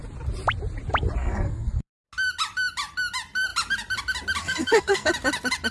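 Two short, quickly rising squeaks, then after a brief break about two seconds in, a fast, dense run of high-pitched squeaks, several a second.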